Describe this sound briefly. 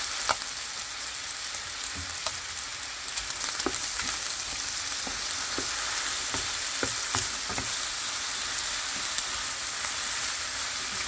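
Small chopped chicken pieces sizzling in hot oil and soy sauce in a nonstick frying pan, stirred with a wooden spatula. The spatula knocks against the pan a few times.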